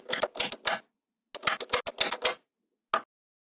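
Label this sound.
magnetic balls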